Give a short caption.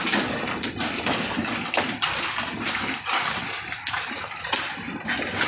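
Hailstorm.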